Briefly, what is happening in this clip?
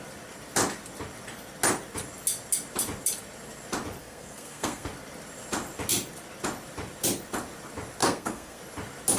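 Hand-hammer blows on a steel punch set in a red-hot ball peen hammer head on an anvil, hot-punching the handle eye.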